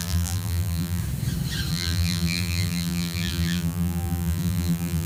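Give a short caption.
Steady low wind rumble on the microphone.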